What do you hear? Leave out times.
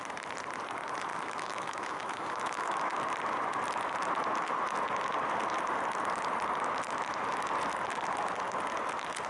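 Large fire burning.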